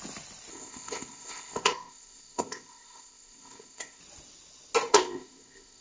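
Dishes and utensils clinking and knocking a few separate times, some strikes ringing briefly, with the loudest double knock about four and a half seconds in.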